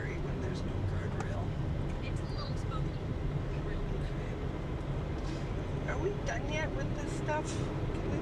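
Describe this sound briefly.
Steady engine and road rumble heard from inside a car's cabin while it drives a winding mountain road, with voices talking low now and then.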